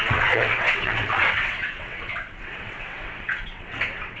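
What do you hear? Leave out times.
Bathwater sloshing and splashing as a person in a down jacket and boots lowers into a full bathtub and lies back.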